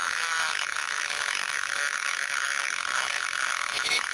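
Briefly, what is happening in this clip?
High-speed rotary tool with a double-cut carbide burr grinding out a transfer port in a Yamaha Blaster two-stroke cylinder: a steady motor whine with the bit's grinding against the metal, its pitch wavering slightly as the bit is worked.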